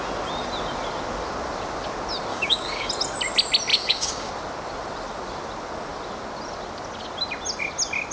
Manlleu, España - El Ter
El río Ter nace en Ulldeter a 2.480 metros de altitud al pie de un circo glaciar en la comarca pirenaica del Ripollés, Cataluña (España), muy cerca de la población de Setcases y, después de una longitud de poco más de 200 km, desemboca en el Mar Mediterráneo aguas abajo de Torroella
20 June 2012, 12:17